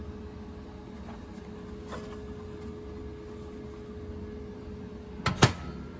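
Microwave oven door being handled, with a sharp click at the start and the door shutting with a loud double clack near the end, over a faint steady hum.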